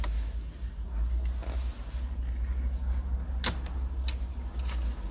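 Light plastic clicks and taps from handling a console switch panel and its plastic wiring connector, with one sharper click about three and a half seconds in, over a steady low rumble.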